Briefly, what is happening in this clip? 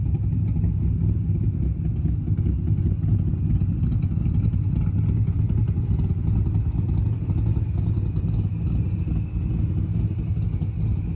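1969 Corvette 427 big-block V8 idling steadily, loud and even, with no revving.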